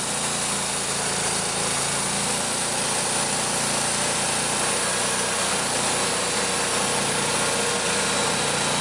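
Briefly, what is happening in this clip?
Wood-Mizer LT10 portable band sawmill running steadily, its gasoline engine driving the band blade through a pine cant as the saw head is pushed along by hand.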